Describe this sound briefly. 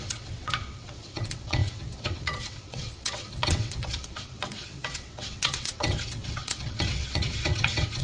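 A spoon stirring and scraping mustard seeds, urad dal and chana dal around a stainless steel frying pan as they roast in a little hot oil. The oil sizzles steadily, with many scattered clicks throughout.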